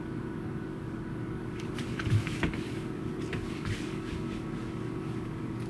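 A Pembroke Welsh corgi and a black cat play-fighting: a short flurry of scuffles and taps of paws and claws on a foam mat floor, about two to four seconds in, over a steady hum.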